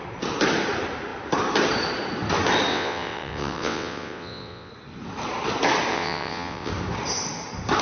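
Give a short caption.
Squash rally.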